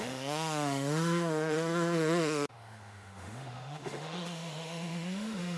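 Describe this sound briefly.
Motocross dirt bike engine revving under load.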